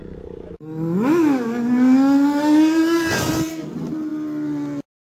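Motorcycle engine revving: a quick blip up and back down, then a steady climb in pitch as it accelerates. It settles to a lower steady note about three and a half seconds in and cuts off suddenly.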